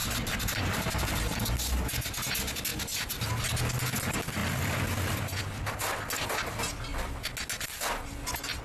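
Metal workshop noise: a low uneven rumble with many scattered metallic clinks, clatters and scrapes.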